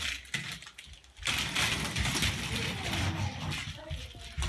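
Plastic wheels and frame of a child's toy doll stroller rattling and clattering as it is pushed across the floor. A few scattered clicks at first, then a busier, louder clatter from about one and a half seconds in.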